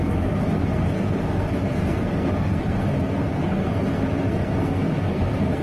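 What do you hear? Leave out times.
Steady low drone of a kitchen range hood fan and a lit gas burner, with a few faint taps of a wooden spatula stirring food in a pan.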